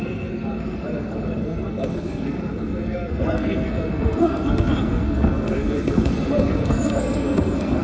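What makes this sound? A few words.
whistle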